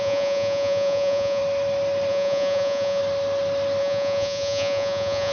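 Fantom İkoncan TR8500 bagless canister vacuum cleaner running steadily: a loud, even rush of air with a constant mid-pitched whine from the motor.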